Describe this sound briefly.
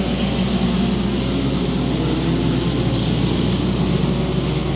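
Front-wheel-drive dirt-track race cars' engines running at speed around the oval, a continuous mixed drone whose pitch rises and falls as the cars pass.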